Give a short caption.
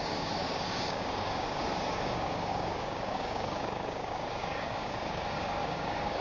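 Airbus EC135 police helicopter's twin turboshaft engines and main rotor running on the ground, a steady whine over the rotor's rumble.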